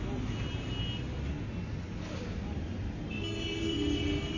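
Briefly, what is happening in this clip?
Street traffic with vehicle horns honking.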